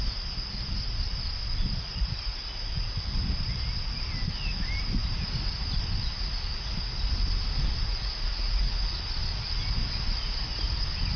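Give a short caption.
Nature ambience: insects trill steadily at a high pitch over a low, gusty wind rumble.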